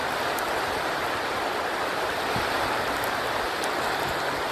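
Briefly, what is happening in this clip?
Steady rushing of flowing river water, with wind buffeting the microphone in low thumps now and then.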